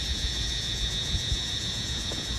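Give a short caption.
Steady, high-pitched chorus of insects: several high tones held together without a break.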